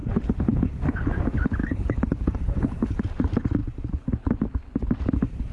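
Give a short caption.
Wind buffeting the microphone over the rumble of knobby tyres on a dirt singletrack, with the mountain bike rattling constantly as it runs over the rough ground at speed.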